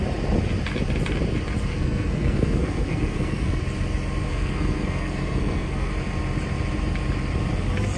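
Self-propelled trailer's diesel engine running steadily, with wind buffeting the microphone.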